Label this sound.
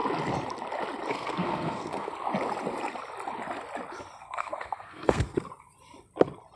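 water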